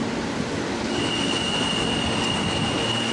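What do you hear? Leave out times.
Kawasaki R160B subway train pulling out of the station, its cars rumbling over the rails as they pass.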